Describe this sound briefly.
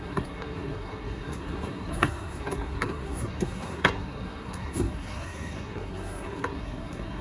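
Light clicks and knocks of a plastic ATV air box and its rubber intake boot being pushed and shifted into place by hand.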